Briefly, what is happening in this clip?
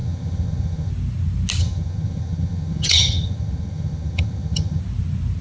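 Rockstead Kou folding knife being worked by hand.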